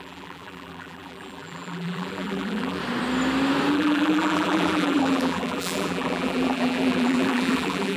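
Garbage truck's engine growing louder as the truck approaches, its pitch rising for a few seconds and then easing back to a steady note. There is one brief sharp sound about five and a half seconds in.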